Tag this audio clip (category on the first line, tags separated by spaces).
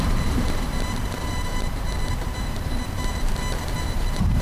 Sound effects > Vehicles
away car drive Tascam-brand Tascam-DR-05 Tascam-DR05 toyota-highlander